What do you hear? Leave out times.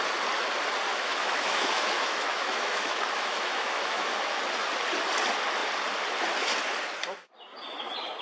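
A swollen, fast-flowing river rushing loudly and steadily.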